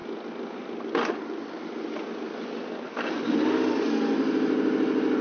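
Suzuki DF four-stroke outboard engine running, with a sharp click about a second in. About three seconds in it speeds up and gets louder as the throttle is opened.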